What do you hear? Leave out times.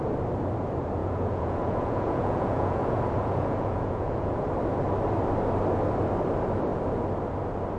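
Strong storm wind blowing steadily: a dense rushing noise over a deep low rumble, swelling slightly now and then.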